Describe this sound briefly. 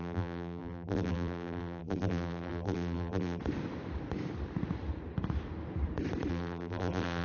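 Aerial fireworks display.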